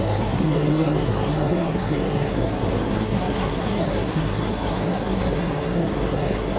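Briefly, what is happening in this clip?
Cessna 172's piston engine and propeller heard from inside the cabin: a steady drone with a constant low hum, holding one level.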